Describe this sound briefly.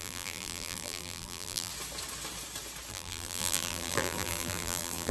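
Chopped peppers and onions sizzling in hot oil in a frying pan as they are spooned in from a bowl.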